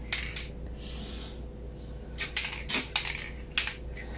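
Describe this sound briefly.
Aerosol spray-paint can sprayed in short hissing puffs, two to four at a time with pauses between, building up light coats of paint.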